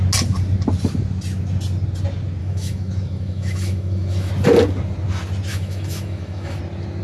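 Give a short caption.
Wooden xiangqi pieces clacking on the board as they are moved and picked up.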